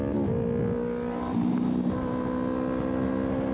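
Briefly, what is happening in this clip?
Yamaha R3's 321 cc parallel-twin engine run hard around a track, its pitch climbing and falling as the rider accelerates, shifts and brakes.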